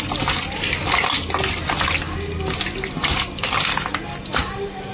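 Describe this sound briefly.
Hand squishing and kneading chicken pieces in a wet masala marinade in a steel bowl: irregular wet squelches with small clicks.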